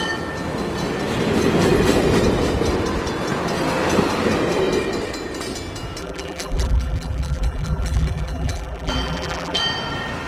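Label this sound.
rail diesel car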